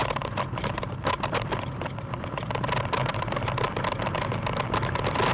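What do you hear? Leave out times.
Continuous loud ride noise from a bike-mounted camera rolling over a gravel track: a steady rumble with constant fine rattling and buffeting.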